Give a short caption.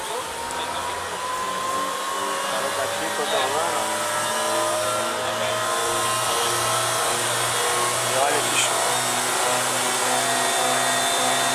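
Traxxas XO-1 electric RC supercar running on a dynamometer.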